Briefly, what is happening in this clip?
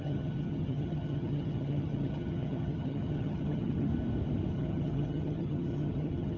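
Jet airliner cabin noise heard from a window seat: a steady rush of engines and airflow, with a thin steady whine on top and a low drone that drifts slightly in pitch.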